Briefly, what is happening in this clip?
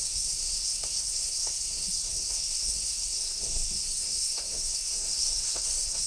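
A steady, high-pitched chorus of summer cicadas.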